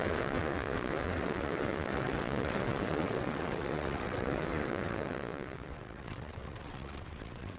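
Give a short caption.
Powerboat running at speed: engine and water noise mixed with heavy wind buffeting on the microphone.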